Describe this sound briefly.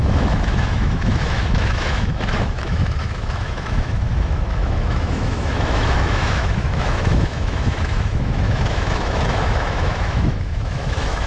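Wind buffeting the microphone of a skier's camera at speed, a steady low rumble, over skis hissing and scraping across packed, chopped-up snow, the scraping swelling and fading with each turn.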